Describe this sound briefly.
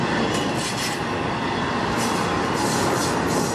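Freight train of autorack cars rolling past: a steady rumble of steel wheels on the rails with a clickety-clack over the rail joints.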